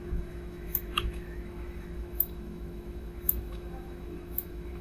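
A computer mouse clicking about five times, roughly once a second, as objects are selected and deleted on screen. A steady faint electrical hum lies underneath.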